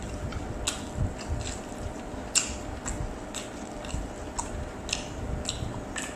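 A person chewing food: soft, wet mouth clicks and smacks at irregular intervals.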